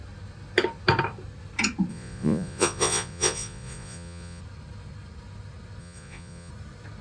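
Hand wrenches clinking and clanking against the steel sway bar end link and suspension parts while the link's nut is worked. There are about eight sharp, ringing metal knocks in quick, uneven succession over roughly three seconds.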